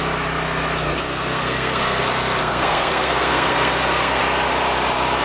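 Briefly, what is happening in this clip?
Honda GX390 single-cylinder engine driving a gas pressure washer's triplex pump, running steadily at working speed, with the hiss of the spray from the lance as chemical soap is sprayed on.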